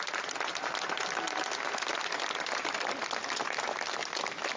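Crowd of spectators applauding: dense, steady clapping that eases slightly near the end.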